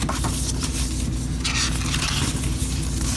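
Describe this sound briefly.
A paper booklet being handled and opened, its pages rustling softly.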